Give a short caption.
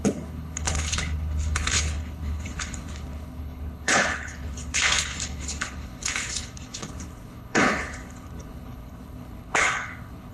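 Freshly made plain powder blocks crushed by hand.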